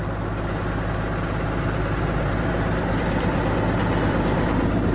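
Diesel engine of an International medium-duty truck idling steadily, heard from inside the cab, still cold just after start-up.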